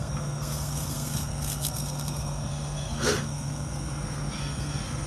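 A kitten gives one short, rising mew about three seconds in, after a brief rustle of play on gravel, over a steady low hum.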